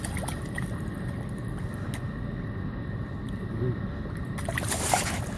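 Bream splashing and thrashing at the water surface as they snatch food from a hand, in short bursts shortly after the start and again, louder, near the end. A steady low rumble runs underneath.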